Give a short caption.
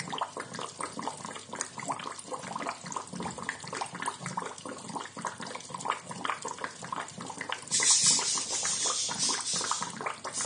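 Aquarium bubbler in a fish tank, a steady rapid gurgle of many small bubbles popping at the water surface.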